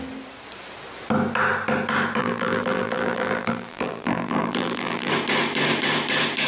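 A chisel being driven into a hardwood board with quick, even mallet taps, about four strikes a second, starting about a second in.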